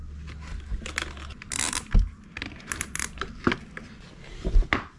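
A weight being strapped tight into a plastic milk-crate cray pot: scraping and crinkling handling noise, a rasping pull about two seconds in, and two sharp knocks, one just after the pull and one near the end.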